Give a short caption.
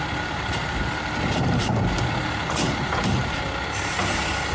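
Garbage truck with a Pac-Tech Bandit automated side-loader arm working a trash cart: the diesel engine runs under a steady hydraulic whine while the arm grabs, lifts, dumps and lowers the cart.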